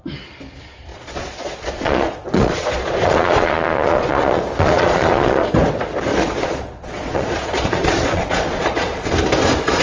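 Large sheets of brown paper being moved and handled: rustling and crinkling that swells and fades, with a few sharp knocks as the sheets bump.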